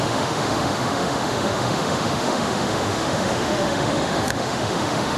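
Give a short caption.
Steady, even rush of creek water running over rocks and a small cascade.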